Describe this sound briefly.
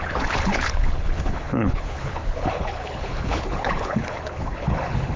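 Small boat on the water: water sloshing against the fiberglass hull, with wind on the microphone.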